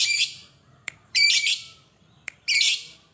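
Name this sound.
lovebird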